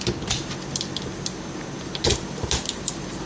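Small plastic Transformers Siege figure clicking as its joints and parts are moved and snapped into place by hand during transformation: scattered light clicks, with the two loudest close together a little past halfway.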